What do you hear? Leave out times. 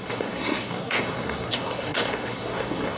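Shabu-shabu broth simmering quietly in a metal pot on a tabletop burner, with a few sharp clicks of chopsticks against the pot and dishes and two short breathy noises.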